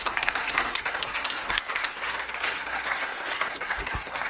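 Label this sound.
applause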